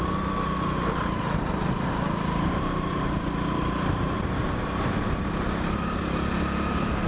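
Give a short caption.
Motorcycle engine running as it is ridden along a highway, its note wavering with speed.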